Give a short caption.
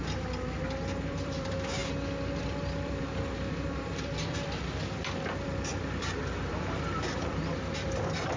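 JCB 3DX backhoe loader's diesel engine running steadily under a wavering whine, with a few sharp knocks.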